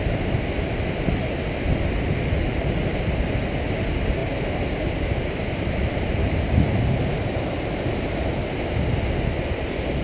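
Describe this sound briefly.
Wind buffeting a small action-camera microphone.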